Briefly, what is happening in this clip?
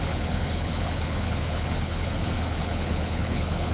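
Tracked hydraulic excavator's diesel engine running steadily during demolition.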